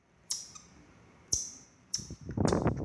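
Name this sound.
marmoset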